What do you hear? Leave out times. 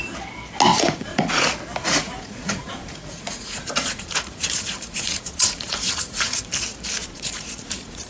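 A chef's knife slicing red bell pepper and shiitake mushrooms on a cutting board.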